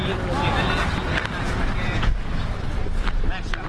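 Wind noise buffeting the microphone, with scattered voices calling out across the field.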